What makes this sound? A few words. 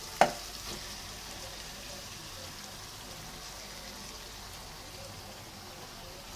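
frying food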